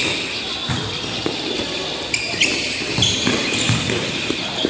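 Futsal ball being kicked and bouncing on a hard court, a series of irregular dull thuds.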